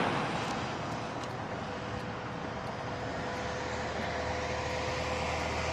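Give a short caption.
Cars passing close by on a highway.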